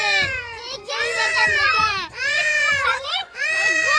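Toddler crying in long, high-pitched wails, about one a second, with short catches of breath between them.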